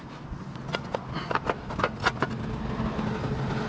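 Several sharp clinks of roof tiles being handled and knocked together, then the steady rumble of a car passing.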